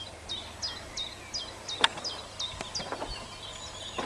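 Songbird calling over and over: a string of short high chirps, each dropping in pitch, about three a second, with a single sharp click about halfway through.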